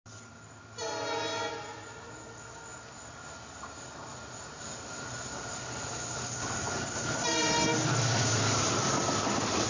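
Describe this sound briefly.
EMD WDG4 diesel locomotive sounding its sharp twin-tone horn in two short blasts as it approaches at speed.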